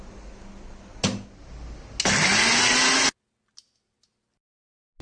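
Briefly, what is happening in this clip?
Electric mixer grinder running with fresh coriander and chat masala in its steel jar, grinding green chutney.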